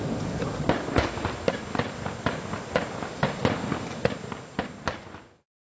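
Fireworks going off: a dense rumble broken by a quick string of about a dozen sharp bangs and cracks, which cuts off suddenly near the end.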